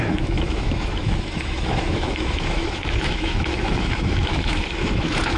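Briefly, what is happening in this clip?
Mountain bike riding over a dirt and gravel track: a continuous low rumble with many sharp clicks and rattles as the bike goes over bumps, and a faint steady hum.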